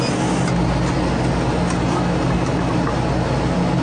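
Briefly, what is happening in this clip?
Steady low mechanical hum with several pitched tones in it, running without a break, and a few faint, short clicks scattered through it.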